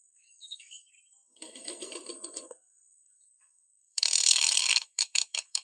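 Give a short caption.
Hill myna calling: a few faint chirps.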